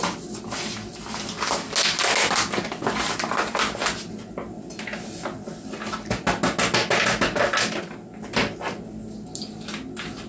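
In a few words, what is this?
packaging handling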